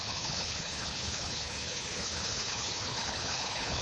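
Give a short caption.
Regional multiple-unit passenger train passing at speed on an electrified main line.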